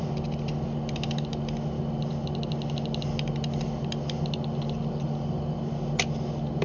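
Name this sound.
mold box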